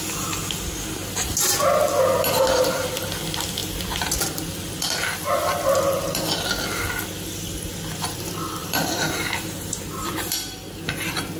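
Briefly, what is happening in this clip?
Hot oil sizzling in an iron kadai as a steel spoon scrapes and knocks against the pan, scooping deep-fried bitter gourd slices out of the oil.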